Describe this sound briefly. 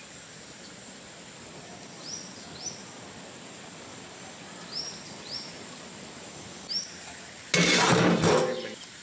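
Birds chirping in short, repeated falling calls over a steady outdoor hiss.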